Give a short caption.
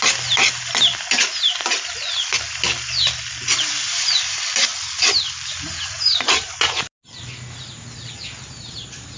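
Metal ladle scraping and clinking against a steel wok as a sizzling mix of meat, corn and ketchup is stirred, with many sharp clicks.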